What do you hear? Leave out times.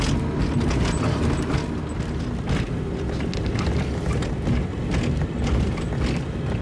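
Car driving slowly on a cracked, patched rural asphalt road, heard from inside: steady engine and tyre rumble with frequent short knocks and rattles as the car goes over the cracks and bumps.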